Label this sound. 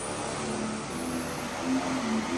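tractor engine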